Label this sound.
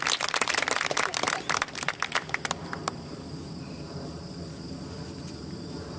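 applause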